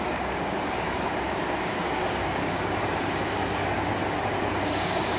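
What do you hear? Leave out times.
KiHa 185 diesel railcar rolling slowly into the platform and stopping, its diesel engines running throughout.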